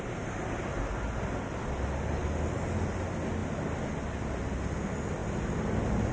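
Hongxin HX2000-1000 horizontal grinder running, grinding waste wood such as pallets and board offcuts: a loud, steady dense noise over a low drone that grows stronger about one and a half seconds in.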